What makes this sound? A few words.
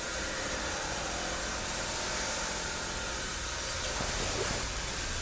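background rumble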